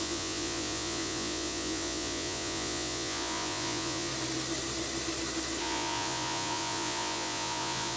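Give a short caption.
Belt grinder and shop fans running with a steady whir and hum, while a Kydex piece is pressed against the sanding belt now and then for shaping.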